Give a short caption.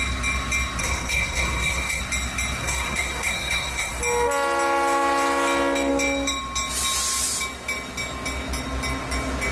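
South Shore Freight EMD GP38-2 diesel locomotives passing close by with a freight train: engines rumbling and wheels clicking steadily over the rail joints.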